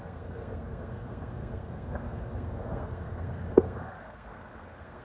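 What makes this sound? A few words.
wind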